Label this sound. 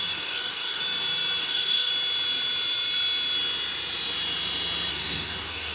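toy helicopter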